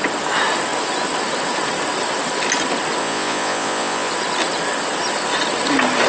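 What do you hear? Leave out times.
Steady, high-pitched trilling of insects in the summer grass, unbroken throughout. A few light clicks and knocks come from gear being handled in the aluminium boat.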